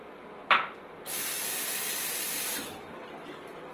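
A sharp knock just under a second in, then a tap running in a steady rush of water for about a second and a half before cutting off suddenly, as in rinsing a razor while shaving.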